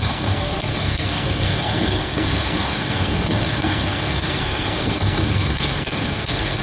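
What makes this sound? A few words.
frying food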